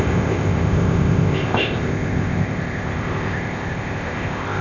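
Small air compressor running with a steady drone. One sharp click about two seconds in.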